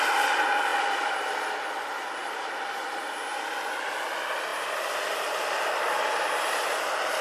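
Gas turbine of a large scale-model BO-105 helicopter whining steadily in flight. It dips a little about two seconds in and grows louder again toward the end.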